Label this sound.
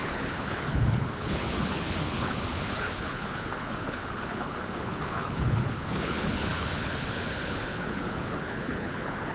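noise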